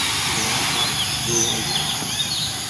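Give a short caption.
Steady outdoor background hiss, with faint short high chirps scattered through it.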